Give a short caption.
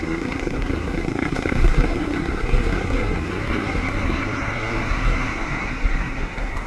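Dirt bike engine running under the rider, its revs rising and falling as it rides a rough trail, heard muffled from a helmet-mounted camera.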